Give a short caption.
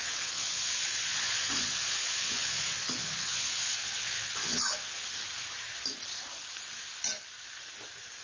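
Methi saag with garlic and dried red chillies sizzling in a kadhai as it is stirred, the spatula clicking and scraping against the pan.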